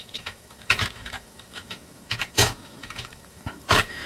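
Computer keyboard typing: a handful of faint, scattered keystrokes, the loudest about two and a half seconds in and just before the end.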